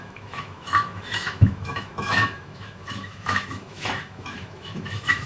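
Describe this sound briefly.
Spoon stirring and scraping around a ceramic plate while mixing a wet chermoula marinade, with repeated clinks and brief ringing from the plate.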